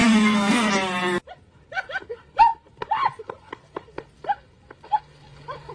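A small chihuahua-type dog snarling with a loud, drawn-out pitched cry that cuts off suddenly about a second in. It is followed by a run of short, quieter calls, two or three a second.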